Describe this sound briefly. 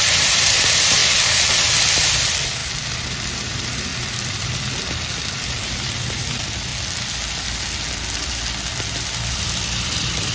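Onions, garlic and tomatoes sizzling in hot oil in a wok as a spatula stirs them.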